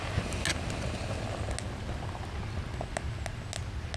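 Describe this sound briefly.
A spoon scraping and knocking against a metal camping pot while stirring runny oatmeal porridge that is being boiled down to thicken, with irregular sharp clicks throughout.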